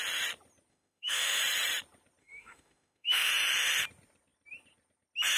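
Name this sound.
kite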